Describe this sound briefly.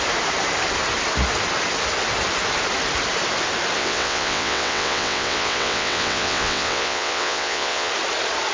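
Small waterfall cascading down mossy rock slabs: a steady rush of running water.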